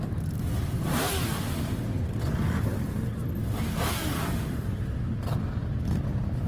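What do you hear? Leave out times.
Many motorcycle engines running close by as a column of bikes rides slowly past.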